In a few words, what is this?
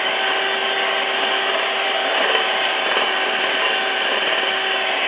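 hand mixer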